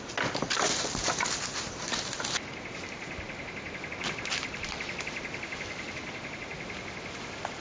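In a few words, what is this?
sticks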